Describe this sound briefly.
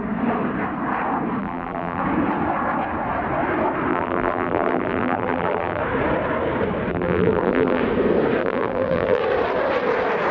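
Dassault Mirage 2000's single SNECMA M53 jet engine running loud and steady as the fighter flies a display pass.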